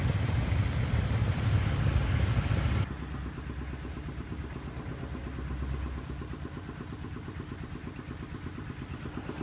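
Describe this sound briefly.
Heavy road traffic of motorcycles, cars and trucks in a jam, a loud, dense rumble of many engines close around.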